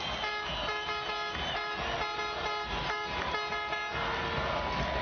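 Many air horns in a stadium crowd, blasting in quick repeated toots, about three or four a second. About four seconds in the tooting gives way to crowd noise with one horn held on a steady note.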